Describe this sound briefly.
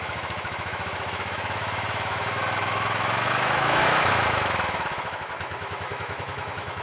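Royal Enfield Classic 350 BS6 fuel-injected single-cylinder engine idling through its stock chrome silencer.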